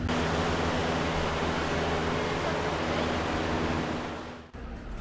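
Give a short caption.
Motorboat engine running as the boat speeds past, with the rushing hiss of its wake on the water.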